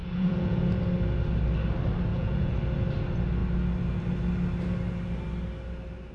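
A large diesel engine running steadily with a deep hum and a few steady tones above it, fading out near the end.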